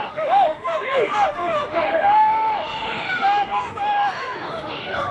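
A softball bat hits the ball with a single sharp crack, followed by spectators shouting and cheering in high voices.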